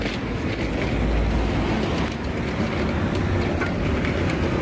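Steady low rumble of city street traffic, with a low engine hum coming in near the end.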